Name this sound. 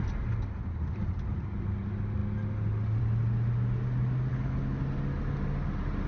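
car engine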